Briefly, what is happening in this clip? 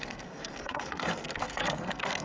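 Handling noise from old gramophone parts: scattered metal clicks, knocks and scrapes as the soundbox, tone arm, turntable and crank are picked up and turned over, with busier bursts of clattering and scraping at a few points.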